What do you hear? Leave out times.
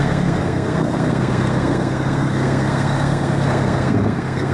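Snowmobile engine running steadily while riding along a trail, with wind buffeting the microphone.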